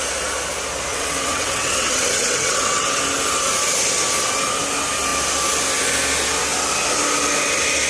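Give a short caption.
Electric hand planer running over a kamper-wood door panel, its motor whine wavering up and down as the blade bites.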